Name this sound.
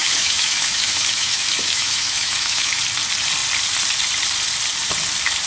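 frying food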